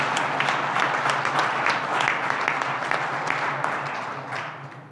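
Audience applauding, with a few loud, sharp claps close by between about two and three and a half seconds in. The applause fades away near the end.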